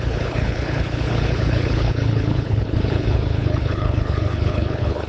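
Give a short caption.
A motor vehicle's engine running steadily.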